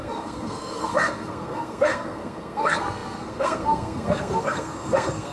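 A dog barking repeatedly, short sharp barks roughly once a second, over a steady background hum.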